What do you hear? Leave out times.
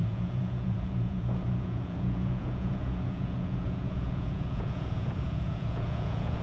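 Morris Minor engine running steadily while the car is driven, heard from inside the cabin together with road noise.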